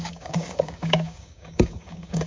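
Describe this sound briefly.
Plastic bottle fish traps wound with line being handled and set down on a muddy bank: scattered clicks, crinkles and knocks of the plastic.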